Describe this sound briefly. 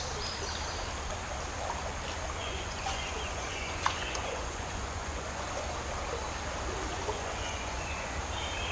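Outdoor river ambience.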